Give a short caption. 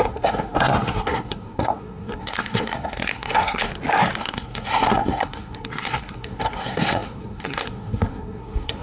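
Trading-card mega box being torn open.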